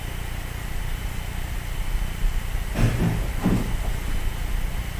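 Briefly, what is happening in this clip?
Scattered faint knocks and handling noises of a laptop's power cord being plugged into a wall socket off-microphone, over a steady low room hum.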